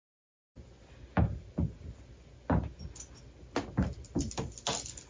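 Silence for just under a second, then a series of short, light knocks and taps, about eight, irregularly spaced, over quiet room background.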